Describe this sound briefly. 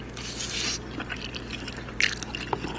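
A man chewing a mouthful of spicy noodles close to the microphone, with scattered small wet mouth clicks and soft brief hisses.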